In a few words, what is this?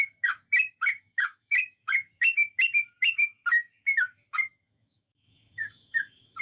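bulbul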